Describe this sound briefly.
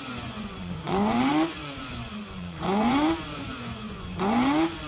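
A vintage racing boat's engine with twin tuned exhaust pipes, running ashore and revved over and over.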